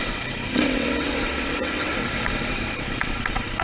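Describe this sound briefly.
KTM 450 single-cylinder four-stroke dirt bike riding singletrack, the engine pitch rising and falling with the throttle.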